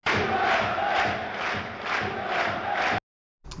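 Football stadium crowd chanting, swelling in a steady rhythm about twice a second, then cut off suddenly about three seconds in.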